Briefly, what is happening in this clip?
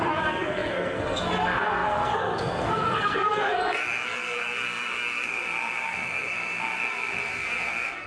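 Basketball game in an echoing gym: a ball bouncing on the hardwood and shouting voices.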